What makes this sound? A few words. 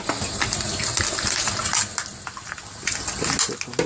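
tap water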